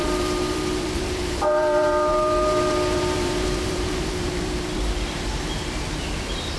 Stary Sącz, St. Clara of Assisi Cloister
bells at St. Clara of Assisi Cloister